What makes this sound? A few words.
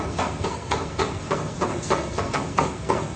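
baby monkey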